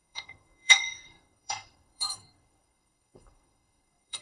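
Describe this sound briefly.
A metal spoon clinking against a ridged glass bowl while stirring a cornflour-and-water slurry: about six light, separate clinks with a brief ring.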